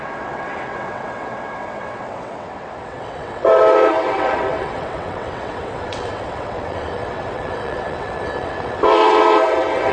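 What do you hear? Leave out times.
CSX diesel freight locomotive's horn sounding four blasts for a grade crossing, the third shorter than the others. After the last blast the locomotives' engines and wheels on the rails grow loud as the lead units pass close by.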